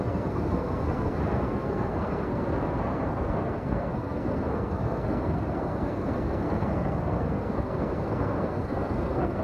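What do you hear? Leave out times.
80cc bike's engine running steadily under way on the road.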